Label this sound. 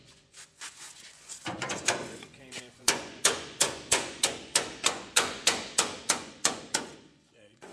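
hammer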